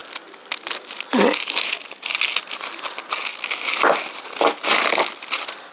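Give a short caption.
Tissue paper crinkling and rustling in irregular bursts as a candle is unwrapped, with tape tearing loose and a few sharper crackles.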